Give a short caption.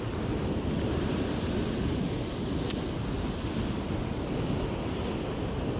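Sea waves washing against a rocky shore, a steady rush of surf that swells and eases, with wind on the microphone.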